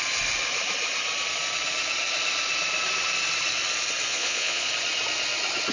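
Handheld drill spinning a mixing paddle in a bucket of two-part water-based epoxy primer, running steadily at moderate speed with a faint whine. A single short knock about five and a half seconds in.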